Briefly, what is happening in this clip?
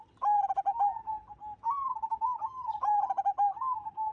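Zebra dove (perkutut) cooing.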